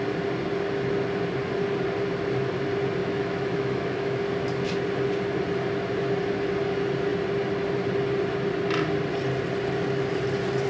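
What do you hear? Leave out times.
Steady mechanical hum with one constant mid-pitched tone, from running kitchen equipment, with a few faint light clicks.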